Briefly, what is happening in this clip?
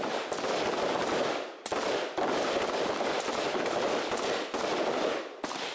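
Rifle fire from several shooters at once, the shots overlapping into a dense volley.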